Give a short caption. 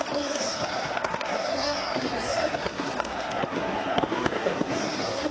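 Firecrackers going off in a rapid, irregular string of sharp cracks amid a football crowd burning flares. Repeated high whistles slide down in pitch over the crowd's sustained chanting.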